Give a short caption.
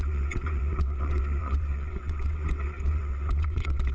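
Mountain bike riding fast over grass and dirt trail, heard from a GoPro in its waterproof housing: a steady low rumble of wind and trail vibration, with many scattered clicks and rattles from the bike.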